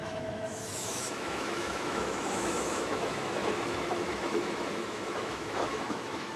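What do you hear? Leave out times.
Train of old passenger coaches with an electric locomotive at the rear rolling past close by, wheels clacking over the rail joints.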